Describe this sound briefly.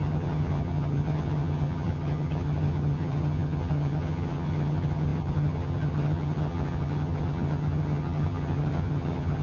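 Steady cabin drone of an ATR 72-500's twin Pratt & Whitney PW127 turboprops and propellers, heard from inside the passenger cabin on approach to landing. The low drone is heavy and unchanging, with a faint steady whine above it.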